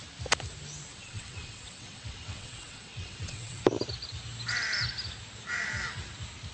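A crow cawing twice, about four and a half seconds in and again a second later, over a low rumble. A few sharp knocks come near the start and about three and a half seconds in.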